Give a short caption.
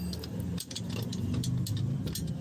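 Metal clicks and clinks of drum-brake shoe hardware (shoe, adjuster and cable) being handled and worked apart by hand.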